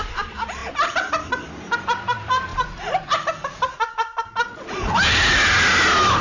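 A young man snickering and laughing in quick bursts. About four and a half seconds in, this gives way to a loud, drawn-out scream.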